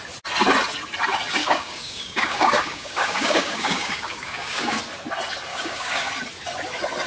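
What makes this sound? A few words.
water splashing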